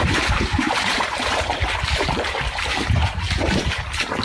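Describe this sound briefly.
Water splashing and trickling.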